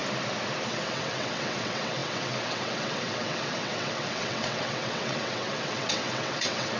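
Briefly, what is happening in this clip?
Steady hiss of Chinese cabbage and mushrooms cooking in a pot on a gas hob.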